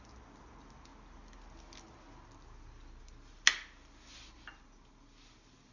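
Soft squishing and faint clicks of a spoon packing rice-and-mince stuffing into a hollowed zucchini, with one sharp clink of the metal spoon on the ceramic bowl a little over halfway through.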